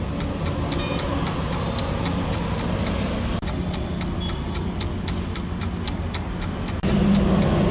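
Roadside traffic rumble with a fast, even ticking over it, about three ticks a second. The sound shifts abruptly twice, and a louder engine hum comes in near the end.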